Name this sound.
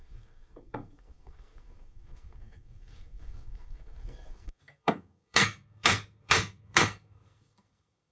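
mallet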